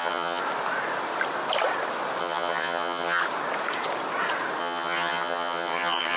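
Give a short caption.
Sea waves washing and splashing over shoreline rocks, with now and then a sharp splash.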